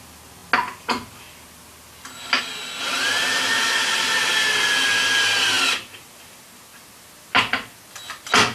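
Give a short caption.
Power drill driving screws slowly into a wooden board.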